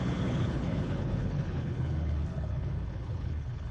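Engine of a towable power generator running steadily close by. About two seconds in, its note shifts lower and settles.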